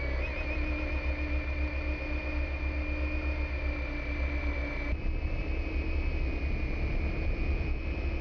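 AR.Drone 2.0 quadcopter's four electric motors and propellers running at flight speed, heard from the camera mounted on the drone: a steady, high whine over a low rumble, shifting slightly in pitch about five seconds in.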